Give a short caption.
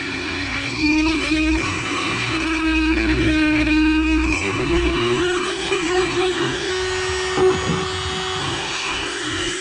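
Dremel rotary tool with a cut-off wheel running at high speed while cutting through a plastic RC-car roll cage. Its steady whine dips in pitch each time the wheel is pressed into the cut and climbs back as the load eases, several times over.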